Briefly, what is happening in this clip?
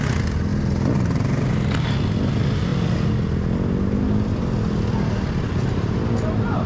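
Dirt bike engines idling steadily, with people's voices mixed in.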